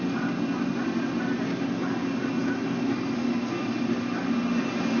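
Casey Jr. Circus Train running steadily along its track, heard from one of its riding cars: a steady low engine drone.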